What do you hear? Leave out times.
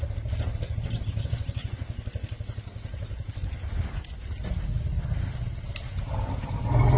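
A low steady hum like an idling vehicle engine.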